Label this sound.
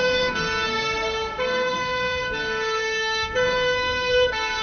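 fire engine siren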